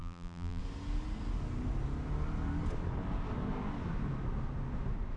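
Car engine and tyre rumble heard from inside the cabin while driving along a road, a steady low drone.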